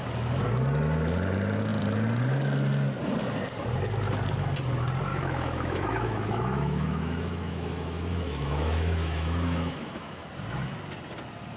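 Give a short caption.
Nissan Patrol 4x4's diesel engine working at low speed through a ditch.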